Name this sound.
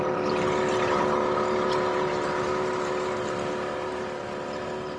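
outboard motor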